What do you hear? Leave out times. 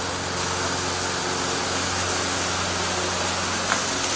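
Jerk chicken sizzling on a grill.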